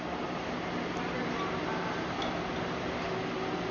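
Industrial robot arm's servo motors whirring steadily as the arm travels upward to its home position, over a steady background hum.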